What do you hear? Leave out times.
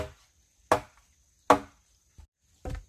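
Chopping wood with a blade: scattered strikes.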